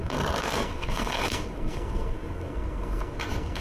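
A deck of cards being shuffled by hand: two strong riffling rushes in the first second and a half, then a few lighter flicks of cards near the end.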